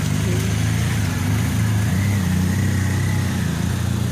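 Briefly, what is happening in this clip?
Car engines idling and moving off at walking pace close by, a steady low hum; the nearest is a black Mercedes-Benz S-Class saloon pulling away.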